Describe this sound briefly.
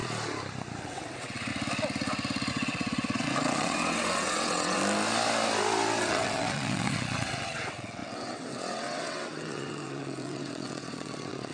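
A 2004 Husaberg 450 dirt bike's single-cylinder four-stroke engine being ridden, its revs repeatedly rising and falling as the rider works the throttle.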